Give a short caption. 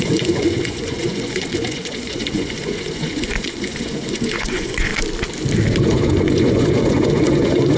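Scuba regulator exhaust bubbles heard underwater.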